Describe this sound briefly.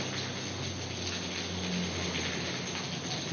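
Rain falling steadily on a wet tiled courtyard, a dense patter of drops.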